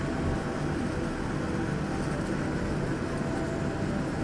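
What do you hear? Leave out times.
Steady cabin noise inside a jet airliner as it taxis after landing: a low engine hum and rush, with a few faint clicks and rattles.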